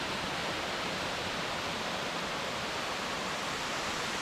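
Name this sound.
waterfall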